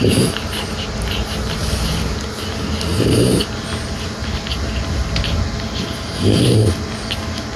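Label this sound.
dog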